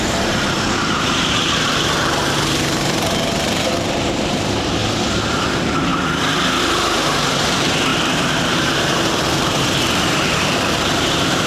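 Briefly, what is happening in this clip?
A pack of Sodi karts racing, several small engines running at once. Their pitch keeps rising and falling as the karts accelerate out of corners and lift off into them.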